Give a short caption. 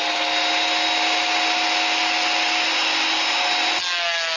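Bernardo combination jointer-thicknesser switched on.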